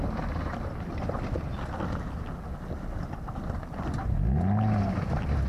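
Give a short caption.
Maruti Gypsy 4x4 crawling over a bed of loose river stones, the rocks clattering and knocking under its tyres, with its engine running underneath.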